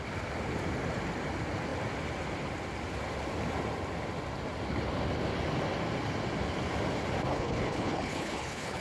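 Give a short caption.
Small ocean waves breaking and washing up a flat sandy beach.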